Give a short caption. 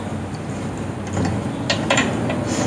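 Scattered small clicks and ticks of plastic twist-on wire connectors being screwed by hand onto electrical wires.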